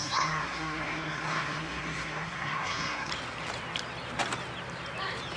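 Outdoor background: a bird's quick run of high chirps right at the start and fainter bird calls later, over a steady low hum. A couple of short sharp clicks come about four seconds in.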